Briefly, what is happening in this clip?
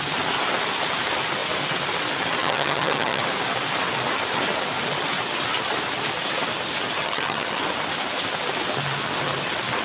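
Heavy rain pouring steadily onto a flooded paved lane, splashing into standing water.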